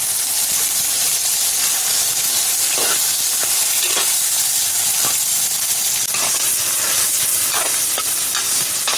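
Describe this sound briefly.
Sliced tomatoes and onions sizzling in oil in a large steel wok over a wood fire, with a steady hiss. A metal ladle scrapes and clinks against the pan now and then as they are stirred.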